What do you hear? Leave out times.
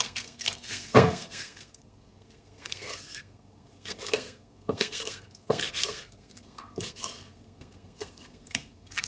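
Knife slicing beef tongue on a plastic cutting board.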